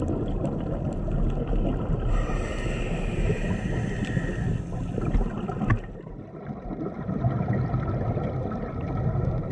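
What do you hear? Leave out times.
Underwater scuba-diving sound: a diver breathing through a regulator, with several long hissing breaths and a steady gurgling rumble of exhaled bubbles, muffled through the camera's housing.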